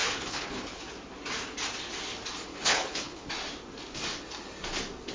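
Raccoons scratching and pawing at a glass door: irregular scratchy rustles, with a few louder scrapes about a second and a half and two and a half seconds in.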